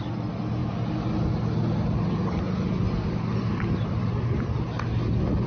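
Heavy truck's diesel engine idling with a steady low hum.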